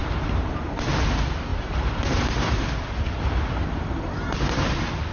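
Kerala festival fireworks bursting in the air with sharp bangs: one about a second in, a close pair a little past two seconds, and another close pair near the end, over a steady low rumble.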